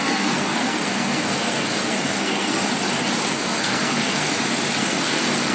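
HO scale model trains running on the layout's track: a steady whir of the small locomotive motors and wheels rolling on the rails.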